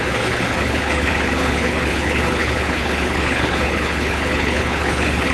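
Hydra crane's diesel engine idling, a steady low hum at an even level.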